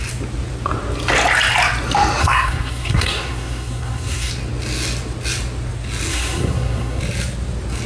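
Adjustable safety razor scraping through lathered two-day stubble on a cross-grain pass, a faint scratching repeated stroke after stroke. About a second in there is a louder stretch of handling noise with a couple of sharp clicks.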